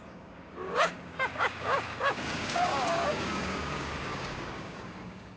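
A dog barking four times in quick succession, then giving a short wavering whine, over the steady running noise of a garbage truck.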